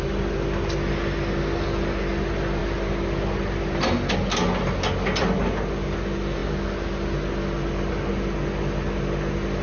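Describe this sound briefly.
Kobelco ED150 Blade Runner excavator's diesel engine running steadily while the boom and arm are worked hydraulically, the hum shifting in pitch a few times under load. Several sharp metal clanks come from the working arm and bucket.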